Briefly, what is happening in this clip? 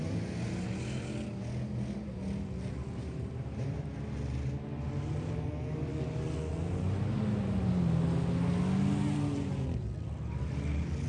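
Race car engines running hard on track, their pitch rising and falling again and again as they rev up and back off.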